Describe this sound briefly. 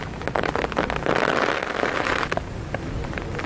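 Rain dripping onto leaves and branches.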